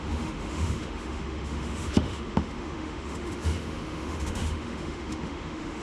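Knife blade shaving thin curls off a driftwood wand: soft scraping strokes over a steady low rumble, with two sharp taps close together around the middle.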